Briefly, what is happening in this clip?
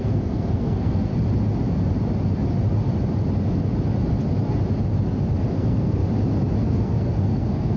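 Steady cabin noise of an Avro RJ100 descending on approach with its flaps extended: an even, deep rumble from its four Lycoming LF507 turbofans and the air rushing past the airframe, with a faint high whine over it.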